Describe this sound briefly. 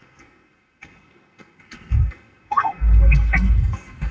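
Scattered soft clicks and taps.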